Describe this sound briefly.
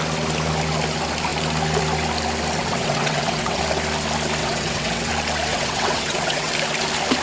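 Creek water trickling and running over shale ledges: a steady, even rush of water.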